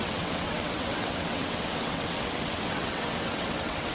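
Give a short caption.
Dense artificial indoor downpour: water streaming from ceiling valves onto a grated floor, giving a steady, even hiss of heavy rain that does not change in level.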